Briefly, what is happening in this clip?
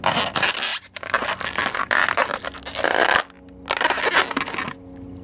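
Inflated latex twisting balloons rubbing and scraping under the fingers in irregular bursts as the red balloon's nozzle and tail are stretched and tied into a knot.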